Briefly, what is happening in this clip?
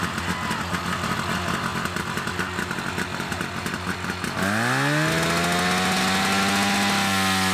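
Portable fire pump's engine running.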